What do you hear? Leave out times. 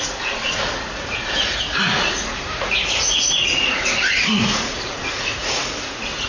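A songbird's rapid, high chirping.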